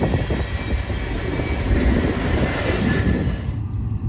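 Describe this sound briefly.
Freight train passing close by: wheels clattering over the rail joints, with wheel squeal.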